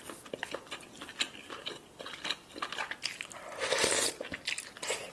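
Close-miked eating sounds of noodles and soft tofu stew: wet chewing with many small mouth clicks, and about three and a half seconds in one loud, hissing slurp of noodles.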